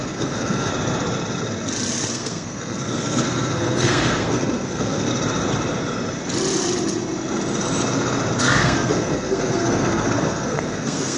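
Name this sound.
veneer slicer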